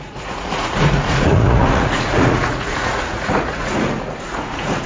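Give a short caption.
A plastic courier mailer and the crumpled brown paper inside it being handled, rustling and crinkling in several separate bursts.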